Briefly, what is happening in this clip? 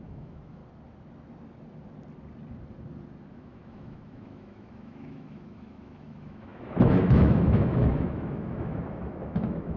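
Thunder rumbling low and distant.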